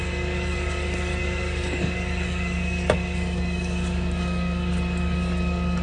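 Dodge Ram 5500 wrecker's engine idling with a steady hum, with a sharp metallic click about three seconds in.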